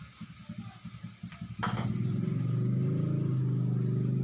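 A metal spatula clacks against a wok. Then an engine runs with a quick low pulse, and about two seconds in it grows louder and steadier, rising slightly in pitch.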